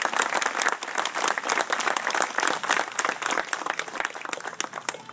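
A small crowd applauding: dense clapping that thins out and stops about five seconds in.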